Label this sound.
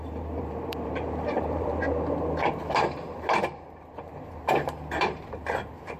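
brake shoe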